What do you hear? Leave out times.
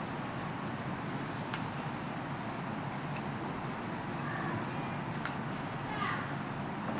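Insects droning steadily outdoors, one high even tone that never breaks, with a few faint sharp clicks scattered through.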